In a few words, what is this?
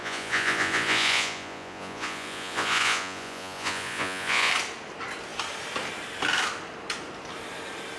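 electric screwdriver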